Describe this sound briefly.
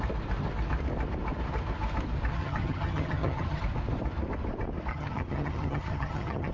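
Wind buffeting the microphone over a steady low rumble, with scattered small ticks and splashes of sea water on a small fishing boat.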